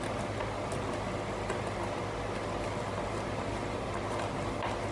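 Small magnetic balls clicking as they snap together while being pressed into place on a disc of magnet balls: about five sharp, separate ticks, the loudest about four and a half seconds in, over faint steady room hiss and hum.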